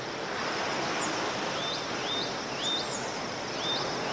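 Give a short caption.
Tropical dawn ambience.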